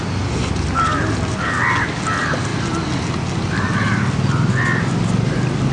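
Crow cawing repeatedly: a string of about six short caws spread over a few seconds.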